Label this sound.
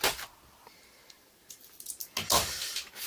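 packaging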